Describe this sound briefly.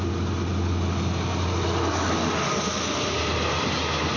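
Diesel-hauled passenger train passing close by at speed.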